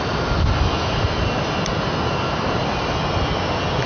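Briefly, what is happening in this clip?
Steady low background rumble, with a few soft low thumps and some faint, short high chirps.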